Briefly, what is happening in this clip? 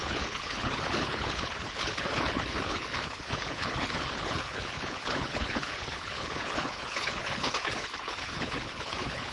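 Passenger train running at speed, heard from on board: a steady rush of wheels on rail mixed with wind blowing past the open coach window.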